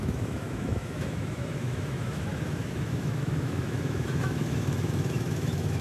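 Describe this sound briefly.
Street traffic.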